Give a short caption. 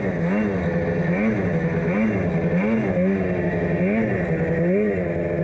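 Ski-Doo 600RS race snowmobile's 600 cc two-stroke engine with an MBRP race can exhaust, ridden hard. Its pitch climbs as it pulls away.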